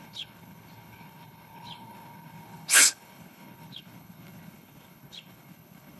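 A single short, sharp burst of breath from a person about two and a half seconds in, hissy and much louder than anything else. Around it come a few faint, short, high chirps.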